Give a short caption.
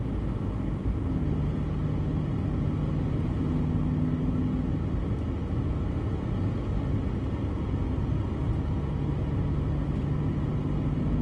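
Steady road noise heard inside a moving car: low engine hum and tyre rumble, with a faint tone that shifts in pitch a couple of times.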